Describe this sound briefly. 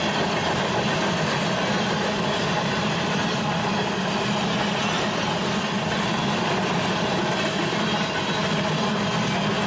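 A BNSF freight train rolling past, with a steady, loud rumble and clatter of its cars' wheels on the rails.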